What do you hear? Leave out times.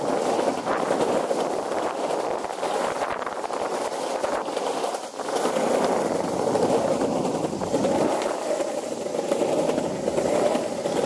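Skateboard wheels rolling steadily over plank decking, a continuous rumble with irregular clicks as the wheels cross the board joints.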